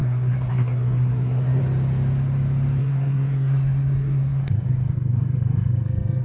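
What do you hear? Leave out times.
Vehicle engine running with a steady low hum, heard from inside the cab while driving.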